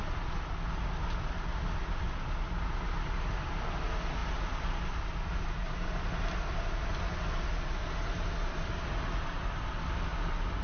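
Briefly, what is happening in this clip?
Steady in-cab drive noise of a 2001 Ford F350 with a 6.8-litre V10 gas engine cruising at highway speed: a heavy low rumble of engine and road.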